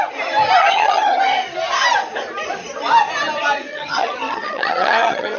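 Chatter of a group of students talking over one another in a classroom, with no single clear voice.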